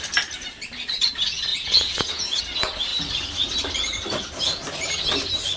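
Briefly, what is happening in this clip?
A flock of caged finches, Gouldian finches among them, twittering and chirping without pause, many short high calls overlapping.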